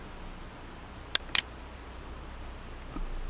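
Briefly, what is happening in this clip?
Computer keyboard typing a short word, a quick run of about six keystrokes.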